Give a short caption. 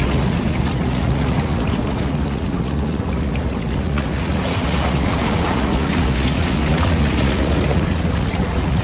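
Steady low rush of wind on the microphone, with water washing on the hull and waves.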